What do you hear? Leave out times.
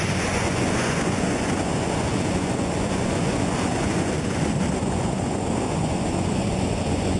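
Helicopter in flight: loud, steady rotor and engine noise mixed with wind rushing over the camera's microphone.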